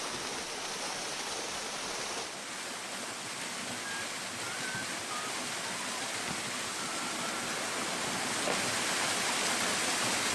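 Waterfall: a steady, dense rush of falling water. It drops slightly about two and a half seconds in, then slowly builds.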